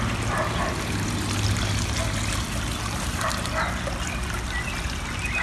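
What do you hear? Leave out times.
Garden fountain trickling and splashing, with many small irregular splashes over a steady low rumble.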